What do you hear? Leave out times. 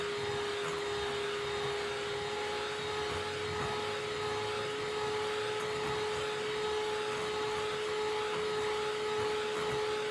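Electric hand mixer running steadily at one speed, its beaters whipping eggs and sugar in a glass bowl until foamy.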